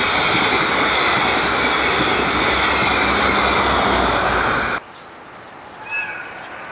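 Train of 24-series blue-train sleeper coaches rolling past on jointed track: a loud, steady rumble and hiss of the wheels with ringing tones above it and a pulsing low beat. It cuts off suddenly about four and a half seconds in to a much quieter background, with one short high chirp a second later.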